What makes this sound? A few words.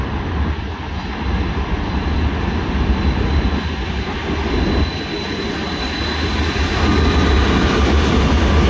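freight train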